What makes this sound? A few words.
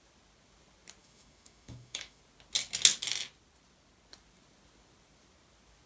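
LEGO bricks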